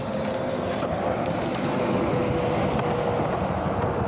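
A motor vehicle going by: a steady wash of road noise with a faint hum.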